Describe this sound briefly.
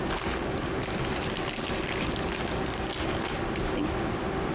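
Steady low hum of room background noise, like an air conditioner or fan.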